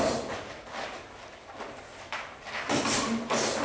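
Taekwondo combat drill: strikes, kicks, uniforms snapping and footwork on the mat, heard as short noisy bursts that echo in a large hall, one at the start and a quick cluster from about two to three and a half seconds in.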